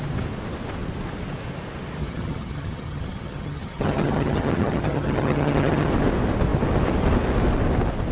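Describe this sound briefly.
Thunderstorm.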